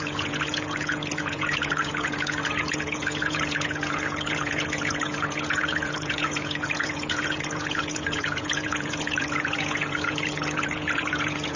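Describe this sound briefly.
Water trickling and dripping steadily into a fish tank, a dense fine crackle of small splashes, over a steady low hum.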